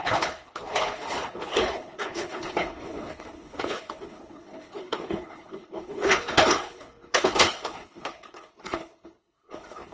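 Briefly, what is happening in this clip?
Thin corrugated galvanized steel panels being handled and fitted together on a wooden workbench: irregular sheet-metal clatter, rattling and scraping, with several sharp metallic knocks.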